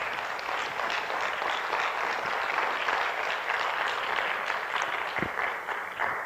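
Audience applauding, a dense patter of many hands clapping that holds steady and dies away near the end.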